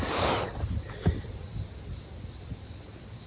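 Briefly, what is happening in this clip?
A steady, high-pitched chorus of crickets over a low rumble.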